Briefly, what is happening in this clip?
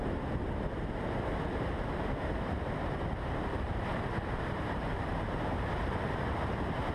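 Steady wind rush over a car's roof-mounted microphone at track speed, mixed with the car's engine and tyre noise.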